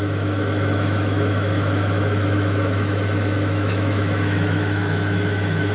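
Steady hum of an electric fan motor, a constant low drone with a faint whine above it.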